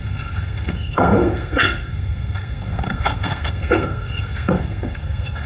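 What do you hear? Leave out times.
A glass bowl and a small drinking glass being pressed down through soft dough onto the countertop and lifted again to cut doughnut rings.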